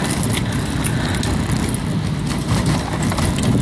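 Steady low rumble of a car's engine and tyres heard from inside the cabin while driving slowly on a snow-covered road, with scattered faint clicks.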